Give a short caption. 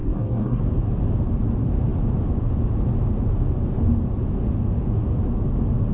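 A car driving at motorway speed: a steady low rumble of tyre and engine noise that holds even throughout.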